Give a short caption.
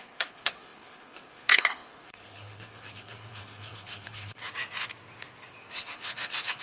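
A stone millstone being dressed by hand, its grooves worn flat and being recut: a chisel scrapes and taps the stone in rhythmic strokes.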